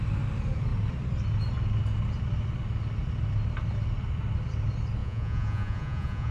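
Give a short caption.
JCB backhoe loader's diesel engine running steadily under load as the backhoe digs. A hydraulic whine wavers in pitch with the arm's movements.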